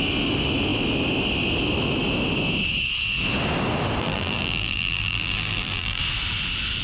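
Zip-line trolley running fast along the steel cable: a steady high whine over heavy wind rush on the microphone, the wind easing briefly about two and a half seconds in.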